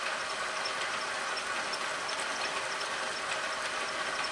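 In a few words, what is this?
milling machine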